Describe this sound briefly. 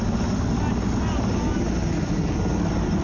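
Helicopter running steadily close by: a continuous loud rotor and engine sound whose pitch wavers slowly.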